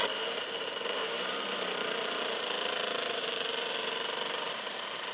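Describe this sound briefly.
The twin DLA32 two-stroke petrol engines of a large RC Transall C-160 scale model running steadily.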